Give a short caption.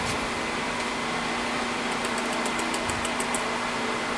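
Steady mechanical hum of a running motor.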